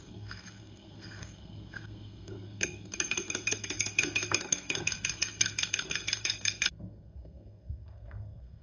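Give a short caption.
A fork beating a raw egg in a small ceramic bowl.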